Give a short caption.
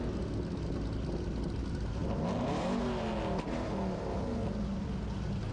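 Several modified car engines running over a steady low rumble, with engine notes rising and falling again and again as cars rev and drive past.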